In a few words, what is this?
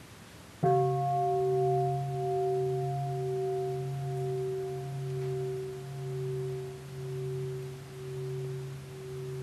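bowl bell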